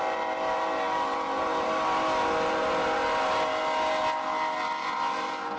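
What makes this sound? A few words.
train horn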